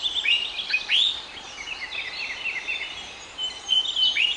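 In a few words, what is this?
birds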